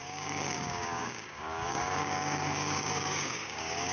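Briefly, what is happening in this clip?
Petrol brush cutter (string trimmer) running at high revs while cutting tall grass.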